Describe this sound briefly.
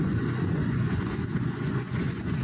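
A vehicle travelling steadily along a wet road: engine and road noise make a continuous low rumble.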